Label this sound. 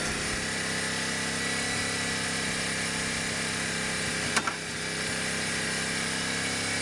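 sawmill engine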